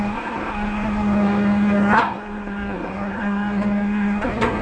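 Steady machine hum at one pitch, with a short scraping rasp about two seconds in and a few light knocks near the end.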